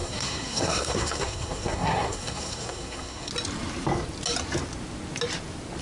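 Wire whisk stirring thick tomato sauce in a glass bowl: soft, irregular wet swishing with a few light clicks.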